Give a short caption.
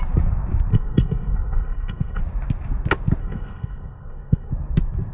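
Footballs being struck: a few sharp thuds.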